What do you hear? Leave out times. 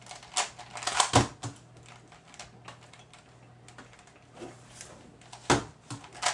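Type A 3x3 speedcube being turned fast by hand: rapid runs of plastic clicking and clacking broken by short pauses, the sound of a speedsolve.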